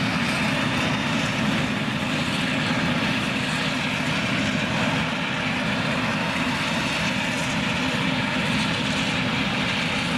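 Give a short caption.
Claas Jaguar 970 forage harvester's MAN V8 engine running steadily under full load while chopping maize, a loud unbroken drone with the hum of the chopping drum and crop blower.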